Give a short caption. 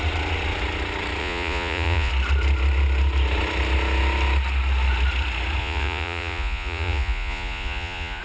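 Onboard sound of a 9 HP petrol rental go-kart engine, its pitch climbing as the kart accelerates down each straight and falling back as it lifts for the corners, several times over, with a heavy low rumble underneath.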